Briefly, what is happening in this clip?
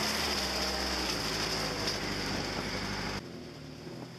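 Lada Niva's engine running as it drives off-road across grass and slushy snow, revs rising and falling and growing louder as it comes closer.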